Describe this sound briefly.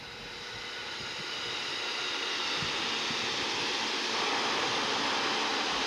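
A JR East 209-series electric test train gives a short, loud horn blast.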